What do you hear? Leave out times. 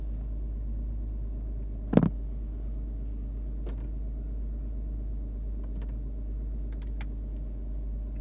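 Steady low rumble with a faint hiss.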